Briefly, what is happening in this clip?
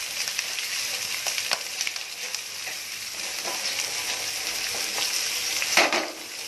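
Hot oil sizzling steadily in a large metal pot as a heap of sliced onions is tipped in on top of frying green chillies and curry leaves, with a few light clicks.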